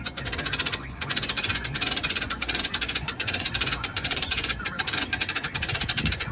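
Hand-cranked winch on a deck-mounted tow crane, its ratchet pawl clicking rapidly as the crank is turned, with a short pause about half a second in.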